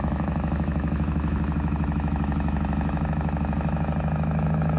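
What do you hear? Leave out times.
Diesel engine of a heavily loaded dump truck running hard and loud as it comes down a steep dirt grade, its pitch slowly falling.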